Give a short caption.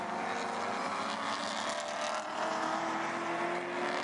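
A pack of 1960s touring race cars running through a corner, several engine notes overlapping and rising and falling in pitch as the cars come off the throttle and accelerate again.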